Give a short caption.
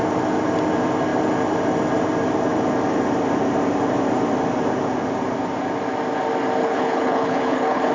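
Lucas horizontal boring mill running, a steady mechanical hum with several held tones from its 20 HP drive and gearing.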